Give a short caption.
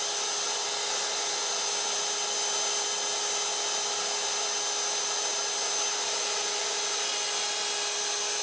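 Metabo sliding miter saw running continuously, its blade working a round wooden disc.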